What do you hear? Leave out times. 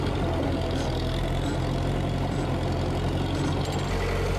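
International B275 tractor's four-cylinder diesel engine running steadily.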